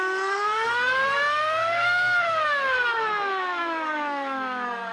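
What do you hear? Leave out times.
3D-printed rotary siren wailing.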